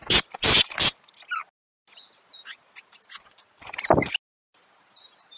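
Eurasian jay's bill knocking against a seed feeder dish as it pecks at the seed: three quick sharp taps about half a second in and one more near the end. Faint small-bird chirps come in between.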